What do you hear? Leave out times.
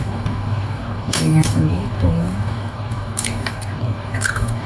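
An egg cracked against the rim of a bowl.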